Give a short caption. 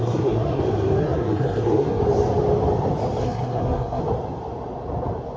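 A JR West 201 series electric train, a thyristor-chopper commuter set, pulling out on the adjacent track.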